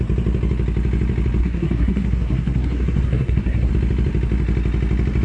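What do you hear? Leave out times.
CFMOTO 700CL-X Sport's parallel-twin engine idling steadily through its new exhaust and catalytic converter.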